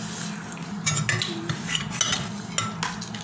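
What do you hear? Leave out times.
Metal spoons and a steel ladle clinking and scraping against steel plates as food is served and eaten, many short irregular clinks over a steady low hum.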